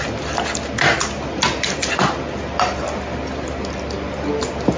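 Wooden spoon scraping and knocking against a skillet and a disposable aluminium foil pan while spooning thick meat sauce: an irregular scatter of sharp clicks, the loudest about a second in and just after two seconds.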